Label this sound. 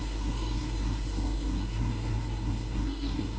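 hum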